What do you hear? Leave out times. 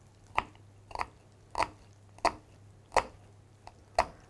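Chef's knife cutting through a white onion on a wooden cutting board.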